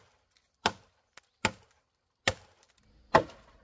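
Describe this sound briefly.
A small tree trunk being chopped with a blade.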